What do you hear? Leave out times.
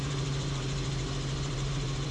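Helicopter in steady flight: a loud, constant engine-and-rotor drone with a strong low hum and fainter steady tones above it, unchanging throughout.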